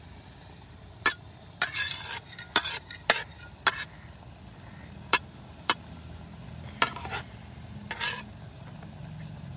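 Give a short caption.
Metal spatula scraping and tapping on a plate while breaking up and fluffing freshly steamed puttu: irregular sharp clicks with a few short scrapes, over a low steady hum.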